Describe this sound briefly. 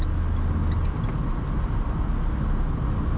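Renault Trafic van on the move: steady engine and road noise, mostly low.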